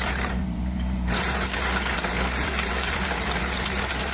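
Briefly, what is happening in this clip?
Excavator with a chain trencher attachment running steadily as the chain digs a narrow ditch through soil: a constant engine hum under dense mechanical noise, which dips briefly a few times.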